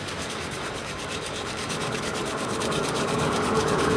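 A piece of deer antler rubbed steadily back and forth on a wet whetstone, a continuous gritty scraping as the antler is ground into a paper-knife blade.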